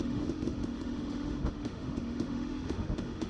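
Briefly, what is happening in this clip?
Dirt bike engine running at a steady, moderate speed while riding a rough, rocky trail, with frequent sharp ticks and knocks as the bike rattles over the ground.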